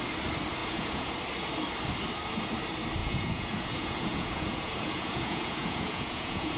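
Freight train of container flat wagons running past at speed: a steady rumble of wheels on rail with irregular low knocks from the wheels.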